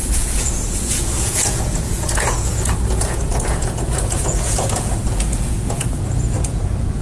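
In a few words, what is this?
room tone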